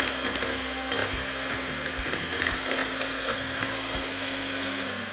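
Electric hand mixer running on low speed with its beaters in cake batter in a glass bowl: a steady motor whir with some ticking. It winds down near the end as it is switched off.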